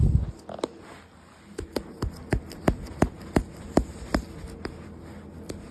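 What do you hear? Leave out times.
Hands handling a plush toy and peeling sticking plasters off it.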